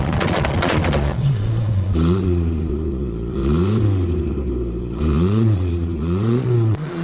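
Car engine revving: crackling and popping at first, then the revs rise and fall about four times before holding steady at a higher pitch.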